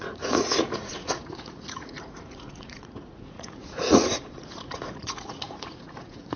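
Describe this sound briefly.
Close-miked eating of a sauced sheep's head: irregular wet tearing and squelching as the meat is pulled apart by hand, with crunching and chewing.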